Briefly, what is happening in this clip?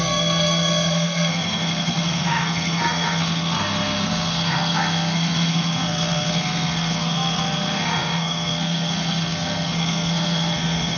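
CNC vertical mill running a 2 mm end mill under flood coolant, boring small holes in aluminium plate: a steady low hum with a constant high whine, and a few dull knocks along the way.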